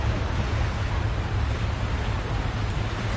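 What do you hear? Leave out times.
Beach ambience: steady surf and wind noise, with faint children's voices calling out now and then in the distance.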